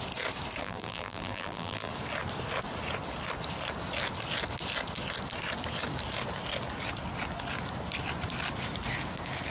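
Goat chewing and tearing at morning glory leaves and vines up close: an irregular run of crisp crunching clicks and leaf rustling, a few each second.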